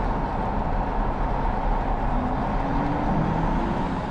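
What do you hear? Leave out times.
BMW iX3 electric SUV driving, with steady tyre and road noise and a low electric hum that slowly rises in pitch.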